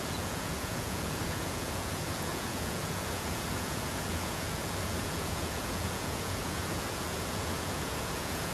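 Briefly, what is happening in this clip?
Steady rush of water pouring over a small stepped weir into a shallow river, a constant even noise.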